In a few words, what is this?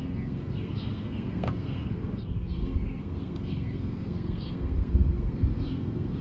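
lawn mower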